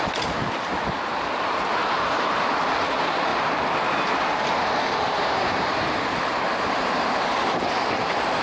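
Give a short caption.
Steady noise of city road traffic, cars and other vehicles passing close by, heard from a bicycle riding among them, rising and falling a little as vehicles go past.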